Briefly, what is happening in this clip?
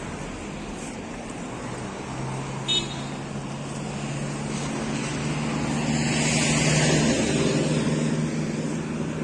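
Road traffic on a town street: cars and pickup trucks driving past.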